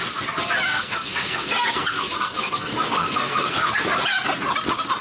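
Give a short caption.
A flock of chickens clucking, many birds calling over one another without a break, with a rooster crowing now and then.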